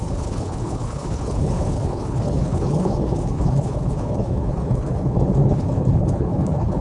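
Steady low rumble of a car driving on a highway, heard from inside the cabin, growing a little louder about one and a half seconds in. Faint ticks of raindrops on the windscreen come in near the end.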